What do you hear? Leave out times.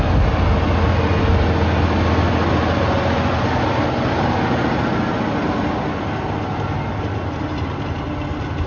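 John Deere 9RX 640 articulated track tractor's 640-horsepower diesel engine working under tillage load, pulling a vertical tillage tool and rolling harrow past.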